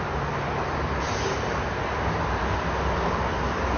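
Street traffic: the steady low rumble of a heavy vehicle's engine, with a short hiss about a second in.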